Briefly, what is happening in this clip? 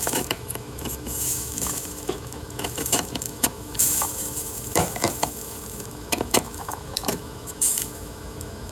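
Small metal hand tools, pliers and tweezers, clicking and tapping against a slot car's steel-wire chassis on a jig plate: scattered light ticks with a few sharper clicks, the loudest late on.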